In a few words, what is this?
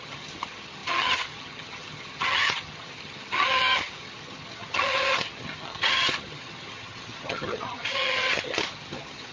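voice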